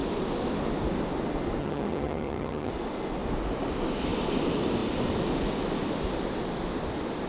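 Surf washing steadily onto a sandy beach, mixed with wind buffeting the microphone.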